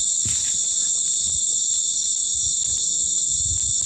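Chorus of night insects such as crickets, a steady high-pitched chirring, with scattered soft low thumps underneath.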